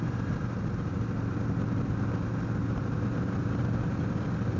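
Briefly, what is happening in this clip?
Harley-Davidson Road King Special's Milwaukee-Eight 114 V-twin, fitted with Vance & Hines slip-on mufflers, running steadily.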